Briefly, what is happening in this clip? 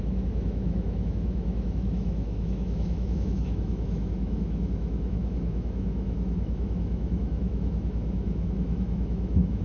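Steady low rumble and hum of buses standing in traffic, heard from inside a bus.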